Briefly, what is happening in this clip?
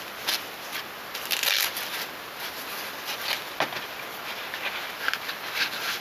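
Fabric wrist brace being handled as it comes off the hand: its hook-and-loop straps are pulled open in two short tearing sounds.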